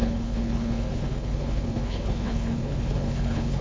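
Steady low hum and rumble of background noise, with no speech.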